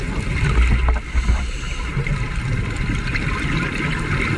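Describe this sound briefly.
Muffled underwater noise picked up by a camera in a housing: a steady low rumble of water.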